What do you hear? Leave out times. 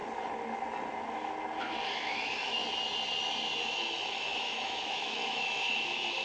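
Electric motors of a JXD 325 RC toy helicopter whirring.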